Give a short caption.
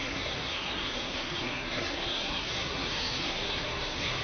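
A flock of small birds chirping in the trees, with many short, high, falling chirps following one another without pause, over a steady low background rumble.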